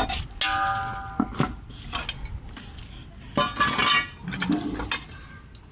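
Metal clanking from a hand-held balance scale as its metal pans and weights knock together. One knock early on rings on for nearly a second, and a cluster of clinks comes about four seconds in.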